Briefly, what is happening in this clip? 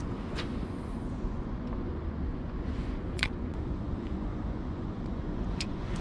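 Steady low rumble of wind on the microphone, with about six short, sharp ticks scattered through.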